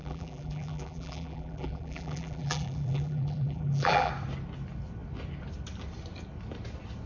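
Close-up chewing of a sandwich, with small wet mouth clicks and a low hummed "mmm" for a few seconds. About four seconds in, a sharp clack as a ceramic plate is set down on a wooden cutting board.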